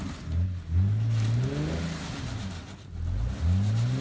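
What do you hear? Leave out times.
Modified Jeep's engine revving in repeated bursts, its pitch climbing and dropping again and again as it crawls up a rock ledge.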